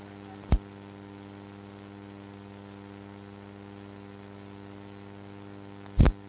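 Low steady electrical mains hum from the sound system. It is broken by a sharp pop about half a second in and a louder pop near the end, as cables at the wall power strip are handled, and the pop is followed by a brief dropout.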